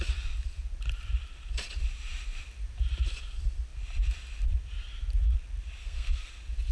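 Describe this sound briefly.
A snow shovel scraping and digging in fluffy snow.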